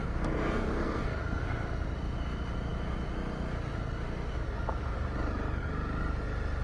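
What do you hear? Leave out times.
Honda CRF250 Rally's single-cylinder engine running steadily while riding a dirt trail, with heavy wind rumble on the helmet microphone.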